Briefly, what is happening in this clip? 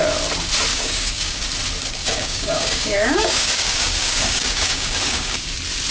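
Plastic liner bag crinkling and rustling as a full bag of used cat litter is pulled from a litter disposal bin and handled.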